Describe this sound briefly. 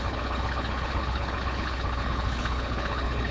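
Ford 7.3-litre Power Stroke V8 turbodiesel idling steadily while it warms up, well under a minute after a cold start in sub-freezing air.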